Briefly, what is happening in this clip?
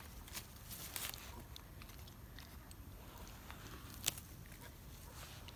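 A German shepherd-type dog chewing and crunching on something in the grass. There are a few sharp crunches.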